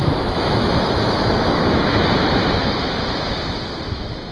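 Ocean surf breaking and washing up a sandy beach, swelling over the first few seconds and easing off near the end.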